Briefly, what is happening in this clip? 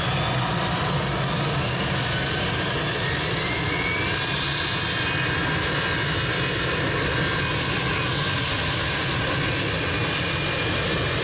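Airbus A320 jet engines running steadily.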